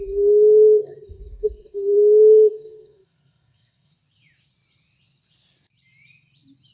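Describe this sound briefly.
Emerald dove cooing.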